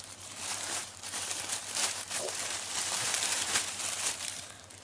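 Clear plastic bags wrapped around folded T-shirts crinkling and rustling as they are handled and opened. The crackles run on with a short lull about four and a half seconds in, then one more burst.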